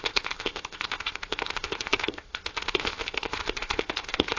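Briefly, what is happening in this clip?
Fast typing on a KBD67 R3 mechanical keyboard with a blue acrylic case and Durock T1 tactile switches (67 g springs, lubed and filmed): a dense, steady patter of keystrokes with a few short breaks.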